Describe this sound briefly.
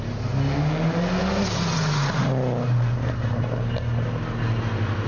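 2022 Subaru WRX's turbocharged flat-four accelerating hard, its engine note climbing in pitch and dropping back at each gear change.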